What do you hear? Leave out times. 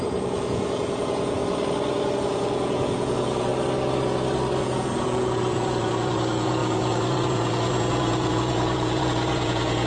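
Fishing boat's marine diesel engine running hard at close range, with a high-pitched whine over the engine note.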